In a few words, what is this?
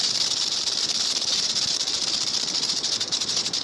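rattle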